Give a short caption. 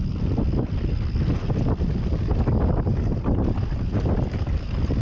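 Wind rushing over the microphone of a camera on a mountain bike descending a dirt trail at speed, with tyre roar and the bike knocking and rattling over bumps.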